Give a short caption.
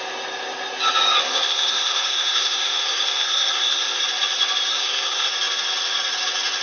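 Horizontal metal-cutting bandsaw running and cutting through a metal bar: a steady whine with several ringing tones from the blade.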